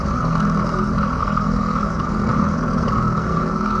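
Small vertical milling machine running, its four-flute slot drill cutting a block of mild steel as the table is fed by hand. A steady high whine from the cut sits over a low, even hum from the machine.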